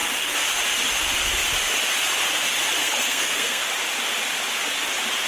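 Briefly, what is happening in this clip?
Steady rush of a shallow stream spilling over small rock cascades.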